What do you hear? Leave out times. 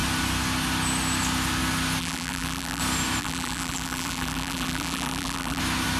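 Wood-Mizer portable band sawmill's engine running at a steady, even speed.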